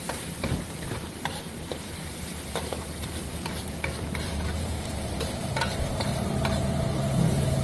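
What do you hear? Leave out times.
Stir-frying in a metal wok: a long metal ladle scrapes and clinks against the wok while sliced umbut (palm shoots) sizzles in the oil.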